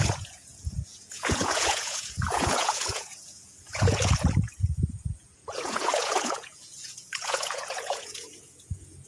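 Water sloshing and splashing around legs wading slowly through shallow muddy water, one slosh with each step about every one to two seconds.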